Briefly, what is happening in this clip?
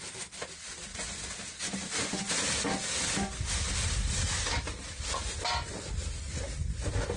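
Metal dishes and pots clattering and clinking as they are handled in a plastic basket.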